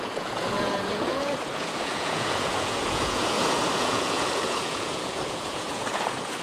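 Sea waves breaking and washing over rocks on a rocky shore: a steady rush of surf that swells and eases.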